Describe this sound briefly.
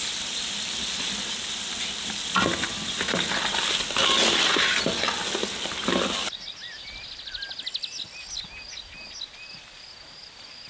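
Liquid heating in a large aluminium basin over a fire, sizzling.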